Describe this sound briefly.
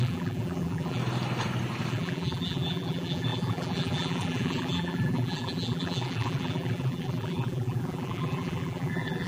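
An engine running steadily with a low hum, with faint short high chirps on and off over it.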